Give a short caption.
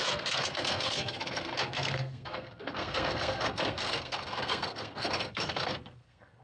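Rummaging through kitchen drawers: repeated wooden knocks and thunks, with small hard objects clattering and rattling.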